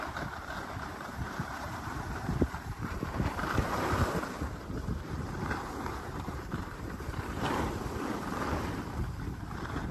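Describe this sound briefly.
Skis sliding and scraping over groomed snow, with wind rumbling on the microphone; the scraping hiss swells and fades several times.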